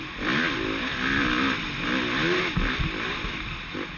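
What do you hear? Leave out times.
KTM SX-F 350 four-stroke single-cylinder dirt bike engine running.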